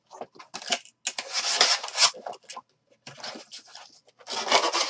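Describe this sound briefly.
Cardboard trading-card boxes being handled and folded open by hand.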